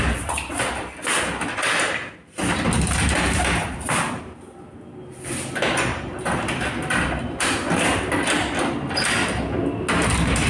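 Irregular knocks, thuds and scraping, with a quieter spell about halfway through.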